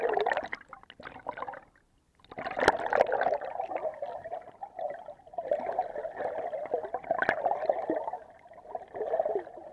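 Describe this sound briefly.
Water gurgling and sloshing around an action camera held under the surface, with bubbling and a few sharp knocks.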